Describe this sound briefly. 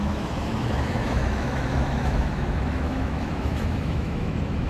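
Street traffic ambience: a steady low rumble of cars on the road, with a faint engine hum.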